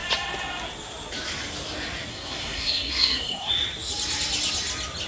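Baya weavers chirping at their woven nests: short sharp chirps near the start, high whistled notes about two and a half seconds in, then a fast buzzy trill lasting about a second.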